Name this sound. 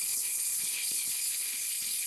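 hiss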